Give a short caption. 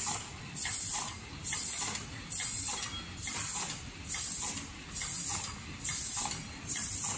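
JD-260 cellophane overwrap machine running.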